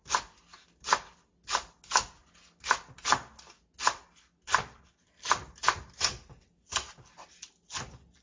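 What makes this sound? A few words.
kitchen knife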